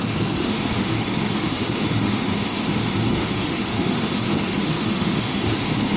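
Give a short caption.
LPG torch burner flame hissing steadily, getting louder as the PID controller's signal opens the proportional gas valve wider.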